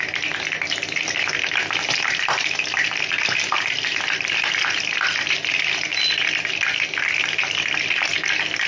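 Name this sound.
frying food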